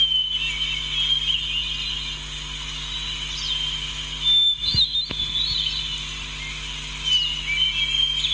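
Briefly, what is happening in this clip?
Birds chirping and twittering again and again over a steady low hum, a looped outdoor ambience.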